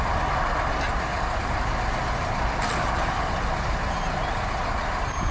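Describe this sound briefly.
Cars idling at a railway level crossing while the barrier arms lift, under a steady hum of traffic.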